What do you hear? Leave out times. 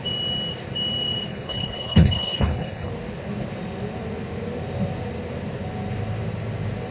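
Inside a Solaris Urbino 18 III articulated bus.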